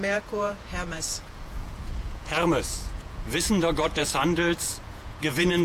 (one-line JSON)
{"title": "Echos unter der Weltkuppel 04 Merkur Hermes", "date": "2009-11-01 14:12:00", "latitude": "53.56", "longitude": "9.99", "altitude": "12", "timezone": "Europe/Berlin"}